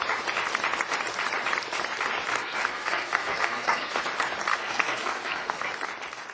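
Audience applauding: many hands clapping together in a dense, steady patter that tapers off near the end.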